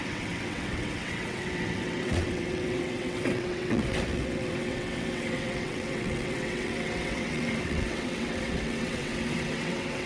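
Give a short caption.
Steady low hum and hiss of room tone.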